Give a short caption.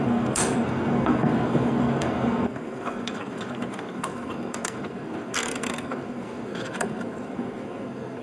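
Nylon cable ties being ratcheted tight and snipped with diagonal cutters while wires are handled in an aluminium amplifier chassis: a scattering of sharp, irregular clicks and snaps.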